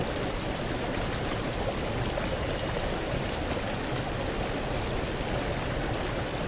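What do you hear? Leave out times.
Steady rushing noise like running water, even throughout.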